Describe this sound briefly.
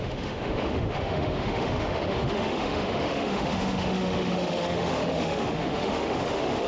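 Wind buffeting the microphone: a steady rushing noise.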